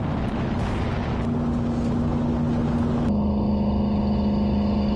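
Jet boat engine running steadily under way, a constant drone over the rush of water and wind; its pitch shifts slightly twice.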